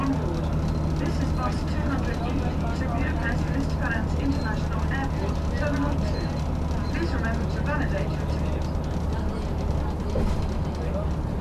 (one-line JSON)
{"title": "Bus 200E Budapest - Bus Ride", "date": "2016-12-04 15:10:00", "description": "The Bus 200E is driving from Kobanya Kispest, the terminal station of metro line 3, to the airport. The bus is making many noises. Recorded with a Tascam DR-100.", "latitude": "47.46", "longitude": "19.15", "altitude": "123", "timezone": "GMT+1"}